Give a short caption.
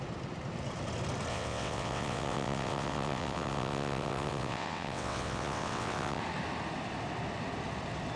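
Tatra 8x8 trial truck's diesel engine working hard under load in deep mud, its revs rising and falling in three longer surges.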